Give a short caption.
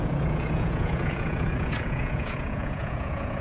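Volvo FH 500 tractor unit's 13-litre straight-six diesel idling steadily.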